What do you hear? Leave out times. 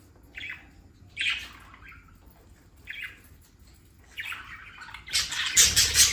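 Budgerigars chattering and squawking in irregular bursts.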